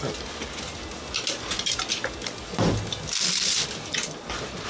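Small sounds at a table: scattered light clicks, then a plastic cup set down on the tabletop with a single thump just under three seconds in, followed by a short hiss.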